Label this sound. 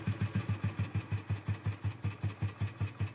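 motorcycle engine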